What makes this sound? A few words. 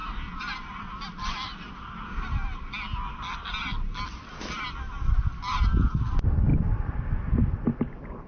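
geese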